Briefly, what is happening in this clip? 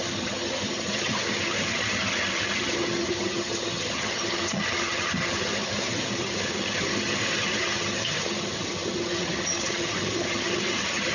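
Bathroom sink tap running steadily, water pouring into the basin.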